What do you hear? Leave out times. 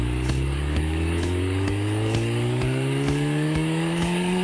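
BMW S 1000 RR's inline four-cylinder engine under way.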